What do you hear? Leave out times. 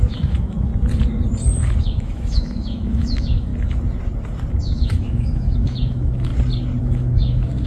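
Small birds calling outdoors.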